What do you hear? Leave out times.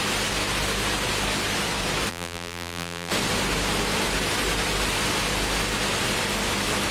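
Steady rushing, rain-like hiss of aquarium water being circulated, with a faint low hum underneath.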